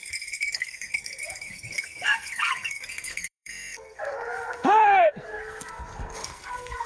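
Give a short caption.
A hunting hound baying repeatedly while running a wild boar.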